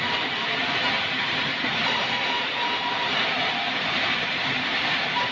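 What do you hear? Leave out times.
Sawmill saw running as it cuts sengon timber: a loud, steady rushing noise with a faint whine that comes and goes.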